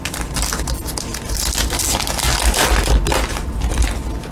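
Foil wrapper of a trading card pack being torn open and crinkled by hand, a run of crackles loudest in the middle.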